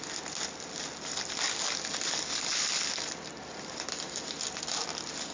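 Plastic bubble mailer crinkling as it is slit open with a Mercator folding knife and pulled apart by hand, in uneven swells with small clicks.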